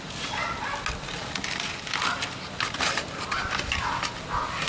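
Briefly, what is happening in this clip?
Tamarind and masala liquid poured into a hot steel kadai of fried onions over a wood fire.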